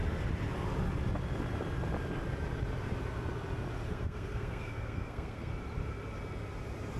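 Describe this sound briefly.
Yamaha motor scooter's engine running at road speed, with a steady rumble.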